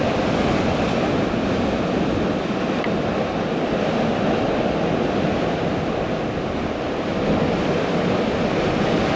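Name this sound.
ocean waves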